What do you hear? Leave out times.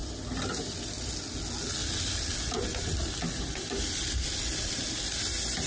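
T-bone steaks sizzling steadily on a charcoal grill grate, with light clicks of metal tongs against the grate.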